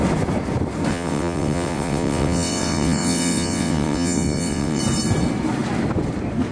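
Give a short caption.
Tram running along its rails with a steady rumble and wheel-on-rail noise.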